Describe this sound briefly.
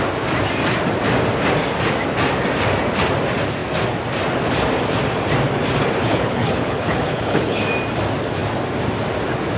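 Freight train of enclosed autorack cars rolling steadily past: continuous rumble and rattle of the cars.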